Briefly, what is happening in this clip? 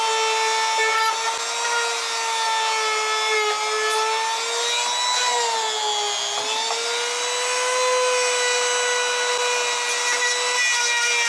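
Handheld rotary tool running at high speed, a steady whine, polishing a motor shaft bushing mounted on its mandrel.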